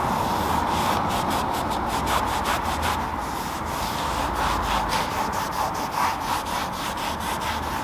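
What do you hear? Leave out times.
Cloth rubbed back and forth over a car's plastic running board and lower trim as a trim coating is wiped on and buffed off: repeated wiping strokes over a steady hum.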